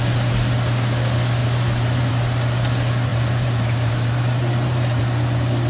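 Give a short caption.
Ground beef and onions sizzling in a stainless steel frying pan.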